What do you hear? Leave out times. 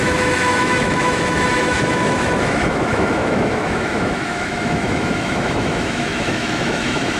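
Intercity train hauled by a Deutsche Bahn class 101 electric locomotive passing at speed, with a steady rushing and rumbling of coach wheels on the rails.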